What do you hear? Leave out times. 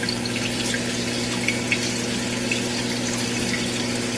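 Aquarium pump humming steadily over a constant trickle of water.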